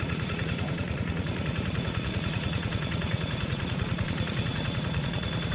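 Diesel locomotive's engine running at low power as it hauls a short train of old freight wagons at walking pace, a fast, even throb with a thin steady high whine above it.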